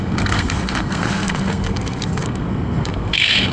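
Dry cat kibble clicking and rattling on a clear plastic lid as it is pushed about, with a short, louder rasp near the end.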